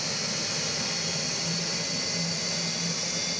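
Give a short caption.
Jet car's turbine engine running steadily: a loud, even rush with a high whine that creeps slowly up in pitch.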